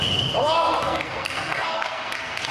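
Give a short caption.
Indoor basketball game: a basketball bouncing on a hardwood court, with players calling out to each other, echoing in a large sports hall.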